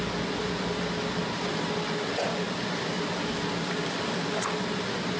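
Continuous electromagnetic induction foil sealing machine running, a steady hum from its cooling fan and conveyor. A sharp click about two and a half seconds in, and two fainter clicks near the end.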